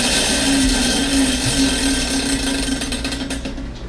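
Plastic spinner on a Bean Boozled canister lid, clicking rapidly as it spins, then slowing and stopping shortly before the end. The spin picks the flavour pair for the next jelly bean.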